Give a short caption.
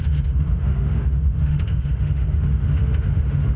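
Inside the cabin of a Volvo 940 rally car driven hard on a gravel stage: the engine running loud under load, its pitch rising and falling with the throttle and gear changes, over steady road noise and scattered sharp knocks.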